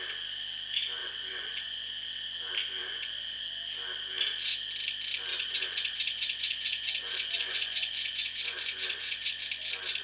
Koforidua, Ghana - Suburban Ghana Soundscapes 5: the Pond
A part of field recordings for soundscape ecology research and exhibition.
Rhythms and variations of vocal intensities of species in sound. Hum in sound comes from high tension cables running near the pond.
Recording format: Binaural.
Recording gear: Soundman OKM II into ZOOM F4.
Date: 22.04.2022.
Time: Between 00 and 5 AM.